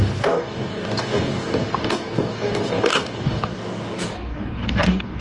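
A string of sharp clicks and taps with light scraping, from hands handling a motherboard, its packaging and the CPU socket hardware.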